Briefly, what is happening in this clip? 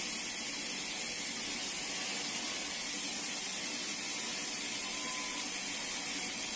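Sawmill band saw running steadily while a teak beam is fed through its blade, a constant high hiss that does not let up.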